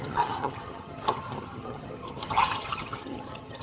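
A drink being poured into a glass, with liquid splashing and a few light clinks and knocks.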